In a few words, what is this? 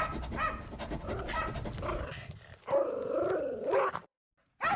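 dog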